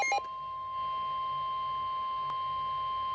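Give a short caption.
NOAA Weather Radio's 1050 Hz warning alarm tone sounding steadily from a Midland weather alert radio's speaker, the signal that a warning message is coming.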